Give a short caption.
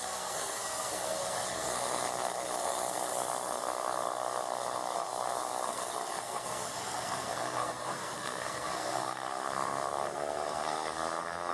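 Cessna 208B Grand Caravan EX single-engine turboprop (Pratt & Whitney PT6A-140) taxiing.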